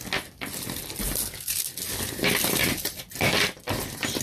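Costume jewelry clinking and rattling as beaded necklaces and small metal pieces are picked up and stirred through in a pile, with louder clatters about two and three seconds in.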